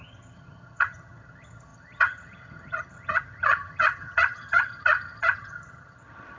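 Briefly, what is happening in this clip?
Turkey yelping, with each note breaking downward in pitch. Two single yelps come first.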